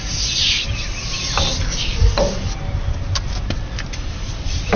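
Aerosol can of degreaser spraying onto a tractor engine block: a hissing spray, strongest in the first second and trailing off before the halfway mark. Then a few short clicks, and a single louder knock near the end.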